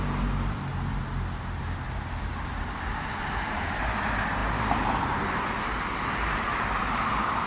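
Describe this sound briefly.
Road traffic: cars passing on the street one after another, their tyre and engine noise swelling and fading several times.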